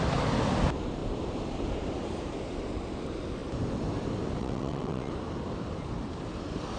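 Wind buffeting the microphone of a point-of-view camera on a fat bike ridden along the shore, with surf breaking on the rocks. The sound is a steady, low rumbling rush, with a louder burst in the first second that cuts off sharply.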